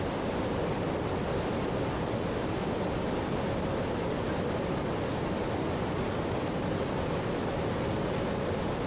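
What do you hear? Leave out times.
Steady faint hiss of the recording's background noise, with no distinct sounds.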